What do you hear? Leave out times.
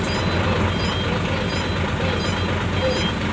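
Truck diesel engine running at low speed, heard from inside the cab.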